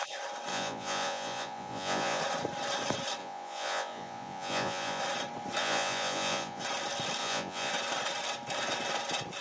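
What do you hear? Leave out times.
Wood lathe spinning a wooden blank while a hand-held turning tool cuts into it: a steady scraping hiss from the cut over the lathe's steady motor hum, with several brief drops in the cutting noise.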